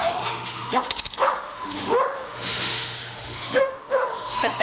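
Dogs barking in a shelter kennel: several short barks scattered through, over a steady hum.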